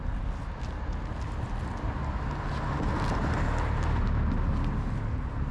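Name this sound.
car engine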